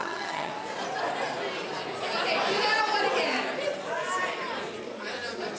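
Crowd chatter: many people talking at once around tables in a large hall, with no single voice standing out.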